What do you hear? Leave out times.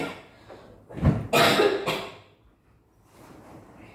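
Sofa cushions being handled.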